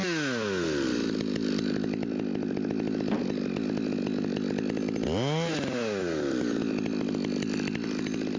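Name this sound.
chainsaw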